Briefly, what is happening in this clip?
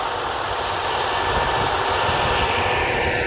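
Diesel engine of a T-150K tractor working under load as it pulls a cultivator, heard as a steady drone.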